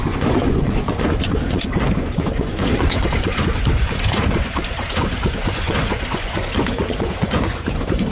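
Wind buffeting the microphone and water lapping against an aluminium fishing boat's hull, with scattered irregular clicks and knocks.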